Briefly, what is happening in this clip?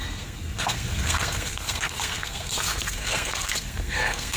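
Hands sloshing and splashing through shallow muddy water and wet grass while grabbing a fish, with irregular small splashes and drips throughout.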